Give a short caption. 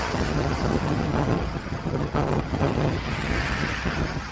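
Wind buffeting a phone's microphone in loud, uneven gusts, over the steady rush of motorway traffic running alongside.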